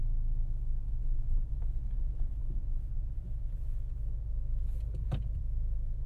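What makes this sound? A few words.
truck engine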